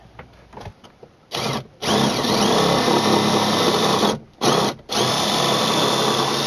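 Cordless drill boring into wooden attic framing. It gives a short burst about a second in, then runs for a couple of seconds, stops briefly with a quick blip, and runs again for nearly two seconds before cutting off.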